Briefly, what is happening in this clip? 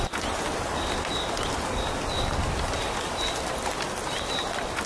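Steady rainfall pattering on tent canvas.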